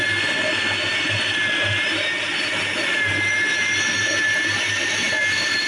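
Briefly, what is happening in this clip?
Electric food chopper running steadily as it minces keema with onion, garlic, green chilli and ginger: a constant high whine over a low motor hum.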